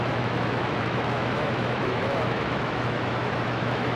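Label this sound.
radio static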